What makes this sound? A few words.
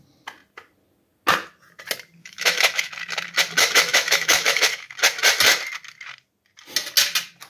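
candy wrapper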